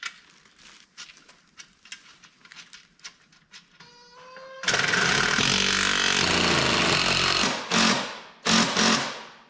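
Cordless impact driver spinning up with a rising whine, then hammering for about three seconds as it runs a bolt on a seat frame, followed by two short bursts of hammering. Before it starts there are light clicks of metal parts being handled.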